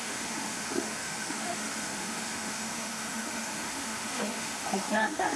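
Kitchen faucet running steadily into a stainless-steel sink, the stream splashing over a small plastic bottle held under it.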